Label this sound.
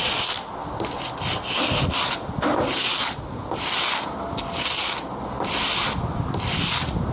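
sandpaper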